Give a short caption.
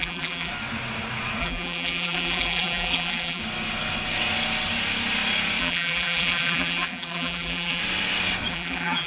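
Short-track race car's engine running hard at racing speed, heard from inside the cockpit over wind and road noise, its pitch shifting a little as the car goes around the oval.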